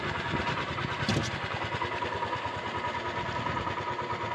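A small fishing boat's engine running steadily.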